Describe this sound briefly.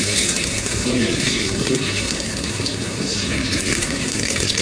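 Boiling water poured from a kettle into a Thermomix's steel mixing bowl onto sliced carrots.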